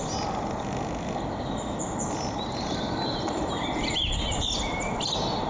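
Steady outdoor background noise with a small songbird singing: three short phrases of high, arching chirps.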